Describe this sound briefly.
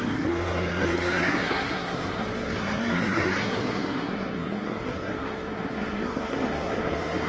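Steady road traffic.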